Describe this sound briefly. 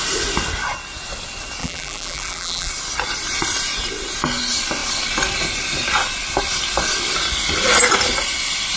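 Meat sizzling in a steel frying pan.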